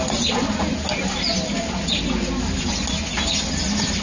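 Small birds chirping repeatedly in short, falling chirps, with about three sharp clicks from a remote control's circuit board and plastic casing being handled.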